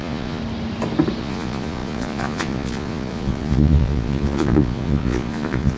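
Scattered rustles, clicks and light knocks of a homemade pole apple picker being worked among apple tree branches, over a steady low hum and hiss.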